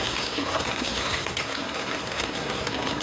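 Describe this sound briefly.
Egg, garlic and chili sizzling in oil in an aluminium wok over a medium gas flame: a steady crackling frying sound. Now and then a spatula scrapes and clicks against the pan as the mixture is stirred.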